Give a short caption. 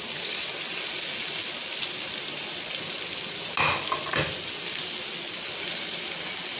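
Minced-meat gola kebabs sizzling steadily as they shallow-fry in a little oil in a non-stick frying pan.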